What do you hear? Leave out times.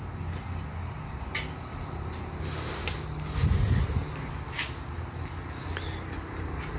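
Crickets chirping steadily over a low hum.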